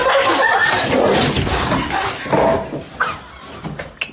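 A pet animal crying out in short, ragged outbursts, loudest about one and two and a half seconds in, then fading toward the end.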